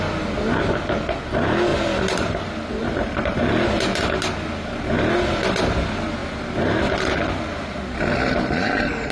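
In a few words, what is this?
car exhaust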